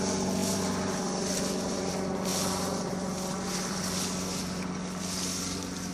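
A steady engine hum at a constant pitch, unseen and unchanging, with a higher hiss that swells and fades.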